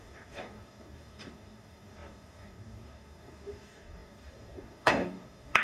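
Three-cushion carom billiards shot: two sharp clicks of cue and balls about 0.7 s apart near the end, with a few faint taps before.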